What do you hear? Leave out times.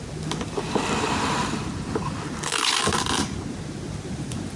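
Plastic cling film (Saran Wrap) being drawn off its roll with a rustling hiss.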